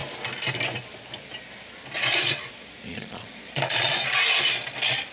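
Kitchen utensils and pans clattering and rustling on a countertop, in two spells of handling, with a faint low murmur of voices under them.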